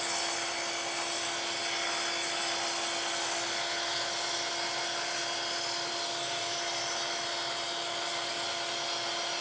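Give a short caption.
Sliding miter saw's motor running steadily with its blade spinning: a steady whine with an airy hiss, not cutting into the wood.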